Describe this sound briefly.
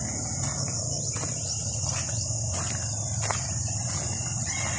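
Steady high-pitched drone of insects in the field, with scattered light clicks.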